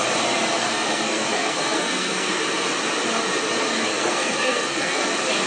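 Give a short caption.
Handheld hair dryer running steadily, blowing on a short haircut during blow-dry styling.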